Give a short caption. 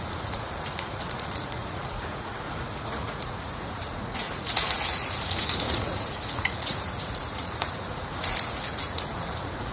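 Rain ambience.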